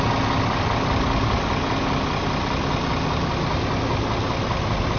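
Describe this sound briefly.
Scania R450 truck's 13-litre straight-six diesel idling steadily.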